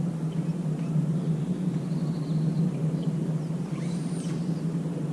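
A steady low hum with faint, short bird chirps scattered over it.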